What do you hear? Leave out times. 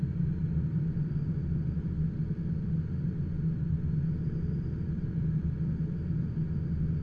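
Steady in-flight cockpit noise of an HK-36 Super Dimona motorglider: a constant low drone, with faint high tones that wander slowly in pitch.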